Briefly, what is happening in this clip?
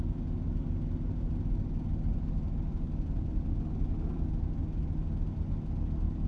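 A large engine idling steadily: a low hum that holds the same pitch throughout.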